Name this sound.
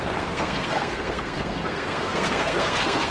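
sea water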